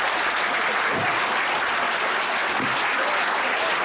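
A large audience clapping steadily, a dense, even sound of many hands.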